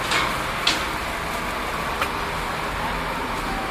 cologne, chlodwigplatz, grossbaustelle
soundmap cologne/ nrw
chlodwigplatz mittags, grossbaustelle der KVB U- Bahn tunnel
project: social ambiences/ listen to the people - in & outdoor nearfield recordings
26 May 2008, 18:57